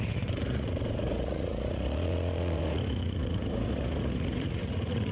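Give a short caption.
Yamaha Grizzly 700's single-cylinder engine idling steadily close by, while other ATVs rev up and back down several times across the field.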